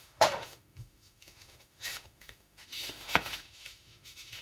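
Paper banknotes and a paper cash envelope rustling and crinkling in several short bursts as the bills are handled and slid into the envelope.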